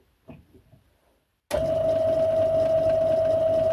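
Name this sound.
lathe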